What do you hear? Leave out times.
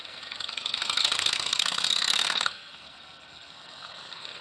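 A procession of cruiser and touring motorcycles riding past one after another, their engines running steadily.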